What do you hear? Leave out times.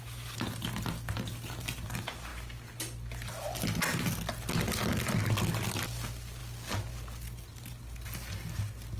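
Liquid cleaners poured onto sponges and foam-soaked sponges squeezed by gloved hands in a bowl, heard as a series of separate wet bursts.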